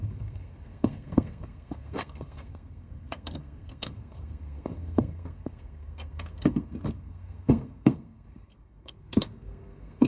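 Metal clicks and clinks of a lug wrench working a car's wheel bolts as they are tightened, irregular sharp ticks over a low steady rumble.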